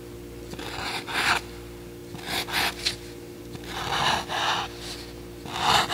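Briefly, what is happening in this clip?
Black felt-tip marker drawing on paper.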